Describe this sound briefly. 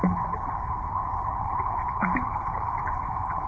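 Small splashes and gurgles of shallow stream water around a hand and a trout being let go, over a steady background of flowing water; the splashes are scattered.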